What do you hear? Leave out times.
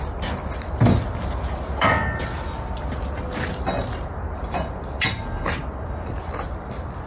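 Metal scaffold tubes and fittings clanking and knocking as a tube is handled and fitted into a modular scaffold: a string of sharp knocks, one ringing briefly.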